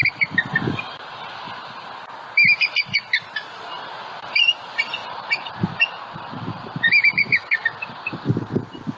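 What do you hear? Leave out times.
Bald eagle calling: runs of short, high, chittering notes in several bursts, the calls of an adult eagle flying in and landing beside a juvenile. Irregular low rumbles sound underneath.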